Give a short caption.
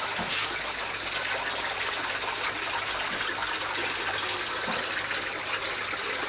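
Water steadily trickling and splashing in an aquaponic grow bed filled with clay pebbles.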